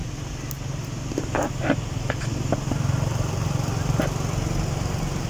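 A steady, low engine hum, such as a motorbike running at a distance, with a few short crackles about one and a half seconds in.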